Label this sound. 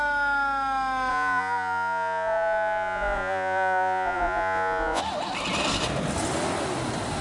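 car siren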